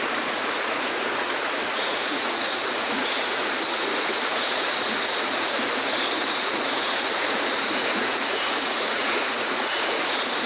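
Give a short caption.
Steady rushing of river water.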